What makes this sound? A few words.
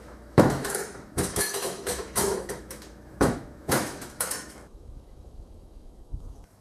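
object handling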